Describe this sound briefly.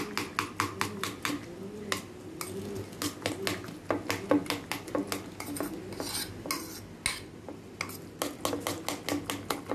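Eggs and chopped vegetables being beaten with a steel spoon in a stainless steel bowl.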